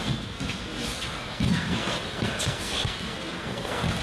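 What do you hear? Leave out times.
Grapplers rolling on foam mats: frequent short thuds and scuffs of bodies hitting and sliding on the mat, over indistinct chatter from many people around the room.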